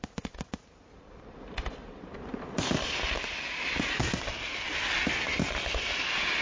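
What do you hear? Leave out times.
Aerial fireworks display.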